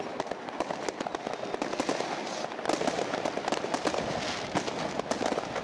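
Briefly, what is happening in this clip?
Many fireworks and firecrackers going off at once: a continuous, dense crackle of bangs with no single blast standing out.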